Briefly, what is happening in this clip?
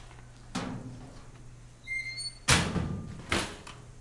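Metal locker banging.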